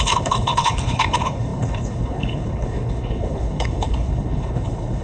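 Someone drinking slushy, half-frozen beer from a can: a quick run of wet clicking gulps over the first second and a half, then a single click a little before the end, over a low steady hum.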